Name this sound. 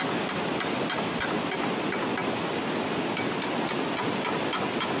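hammer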